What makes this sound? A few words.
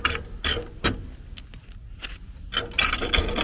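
hand tools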